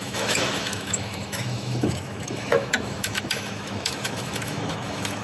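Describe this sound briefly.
Light metallic clicks and ticks, spaced irregularly, as a hex key works a fender bolt with an anodized fender washer.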